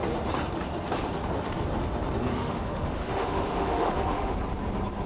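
Trolley car running along the track, heard from aboard: a steady rumble of steel wheels on rail, with a few clicks and a thin whine in the second half.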